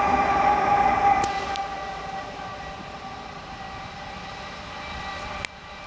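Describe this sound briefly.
Coal hopper cars of a freight train rolling past close by.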